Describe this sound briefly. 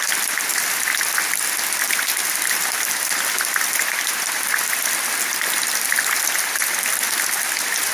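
Rain falling into a shallow puddle, a steady dense patter of drops splashing on the water and raising bubbles.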